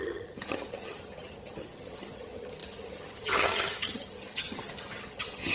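A wine taster sipping white wine and drawing air through it in the mouth: a short hissing slurp about halfway through, among faint mouth clicks. Near the end come a couple of light knocks as the wine glass is set down on the table.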